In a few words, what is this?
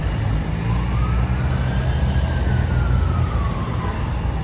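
siren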